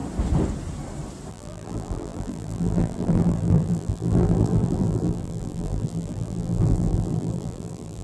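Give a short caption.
Loud rolling thunder over rain.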